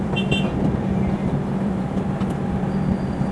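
Steady running noise of a passenger express train with a constant low hum, heard from inside the coach.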